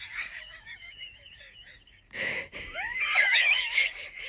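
A person laughing in high-pitched wheezes and gasps, with a wavering squeak, and a denser run of wheezy laughter about three seconds in.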